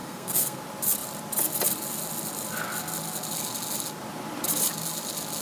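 Micro hobby servo buzzing faintly in on-off stretches of about a second, with a few light clicks, as its arm moves and jitters. The buzz is the servo's vibration that the owner is trying to track down.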